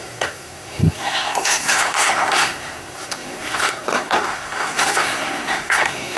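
Paper pages of a hardcover picture book being turned and smoothed flat by hand: a series of short rustles and clicks, with two soft thumps as the book is handled, about a second in and near the end.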